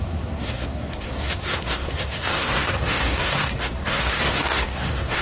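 Plastic wrapping on an air-layered root ball crinkling and tearing as a knife cuts it away, in a run of rustling, crackling bursts that start about two seconds in.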